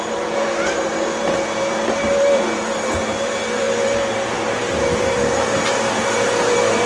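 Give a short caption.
A steady mechanical whir and hum, like a motor-driven household appliance running.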